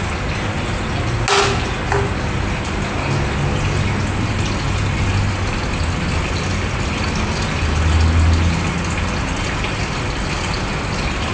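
Aquarium water trickling steadily, with a sharp click about a second in and a fainter click just after it.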